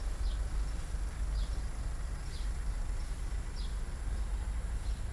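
Outdoor ambience: a steady low rumble with a thin, steady high drone above it and a short falling chirp about once a second.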